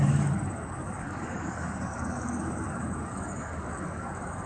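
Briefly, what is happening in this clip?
Rumble of a Norfolk Southern intermodal freight train going away after passing.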